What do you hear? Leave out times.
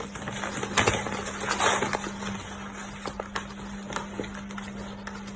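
Dachshund puppies tearing and crumpling brown paper.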